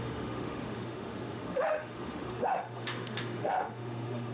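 A dog barking three short times, a little under a second apart, starting a little over one and a half seconds in, over a steady low hum.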